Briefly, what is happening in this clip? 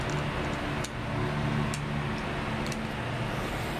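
Steady background rumble and hum, with a few faint plastic clicks as an action camera is fitted to a helmet chin mount.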